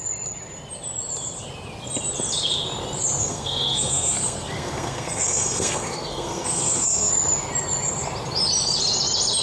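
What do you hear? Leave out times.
Small birds chirping and twittering throughout, often in quick runs of repeated chirps.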